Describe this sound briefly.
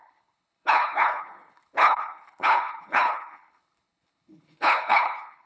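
A dog barking: about ten sharp barks, several in quick pairs, with short pauses between them.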